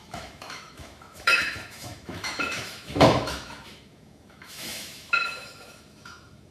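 About four knocks and clinks of a measuring cup against a glass mixing bowl while excess salt is shaken back out, spaced a couple of seconds apart, some with a short ring, the loudest about halfway through.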